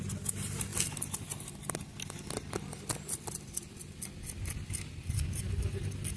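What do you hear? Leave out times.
A knife scraping scales off a jaraqui fish: many quick, irregular scratchy clicks over a steady low hum.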